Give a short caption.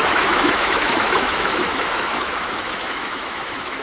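Water running and splashing steadily, as from a small rock waterfall in a garden.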